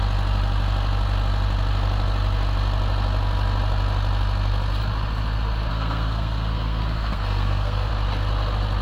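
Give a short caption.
Swaraj XM tractor's diesel engine running hard under load, pulling a fully loaded sand trailer through deep sand.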